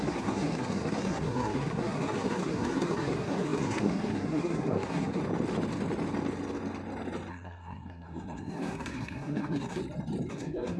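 Engine and road noise of a vehicle moving along a road, heard from inside; it gets noticeably quieter about seven and a half seconds in.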